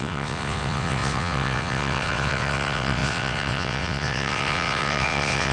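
Steady low rumble of distant engine or road traffic, with a few faint, thin held tones at different pitches.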